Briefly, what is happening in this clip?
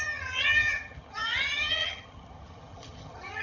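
Long-haired cat meowing repeatedly, about seven separate meows with rising and falling pitch.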